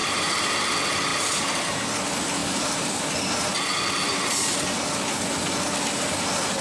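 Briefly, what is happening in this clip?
HPR CM5000 VD auger-filling vertical form-fill-seal packaging machine running steadily, packing 100 g bags of Turkish coffee at 85 packs a minute.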